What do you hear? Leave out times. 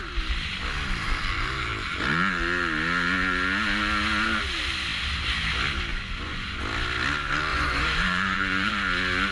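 450-class motocross bike engine at race speed, revving up and dropping back several times as the rider shifts and rolls off for corners.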